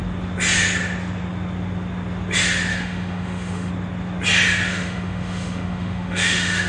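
A man's sharp, forceful breaths out, one about every two seconds, four in all, in time with the reps of dumbbell side bends. Under them runs a steady low hum.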